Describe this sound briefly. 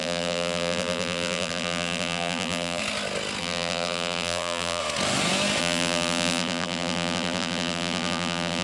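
Two-stroke chainsaw running at high revs while felling a beech, cutting into the trunk at its base.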